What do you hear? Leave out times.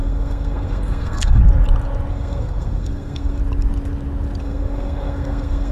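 Harbour ambience: a steady low hum with an uneven low rumble of wind on the microphone.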